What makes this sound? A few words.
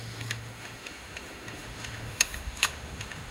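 gun suppressor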